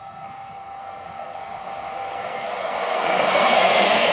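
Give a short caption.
EF64 electric locomotive hauling an E235 series train set rolling past on the rails.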